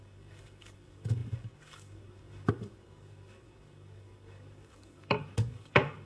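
Pieces of banana broken off by hand and dropped into a glass blender jar of sliced carrots, landing with short knocks: one about a second in, one a little before three seconds, then three in quick succession near the end.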